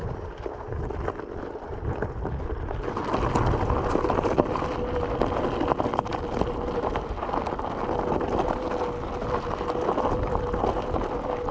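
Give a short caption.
Rough crunching and rumble of riding over a gravel trail.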